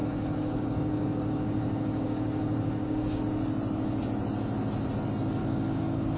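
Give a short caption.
Engine and drivetrain of the bus running continuously as it travels, heard from inside the passenger saloon, with the engine note rising and falling a few times as it changes speed. Short knocks and rattles from the bodywork come through now and then.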